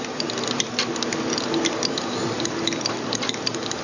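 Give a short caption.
Hand ratchet on a long extension clicking through stroke after stroke as a stubborn bolt is turned out, many quick sharp clicks, over a steady background hum.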